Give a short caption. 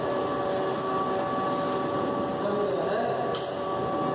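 Steady electrical hum with several overtones over an even background noise.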